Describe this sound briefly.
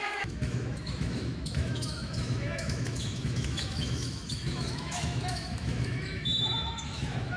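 A basketball being dribbled on a hardwood gym floor during live play, under voices shouting and calling that echo through the hall.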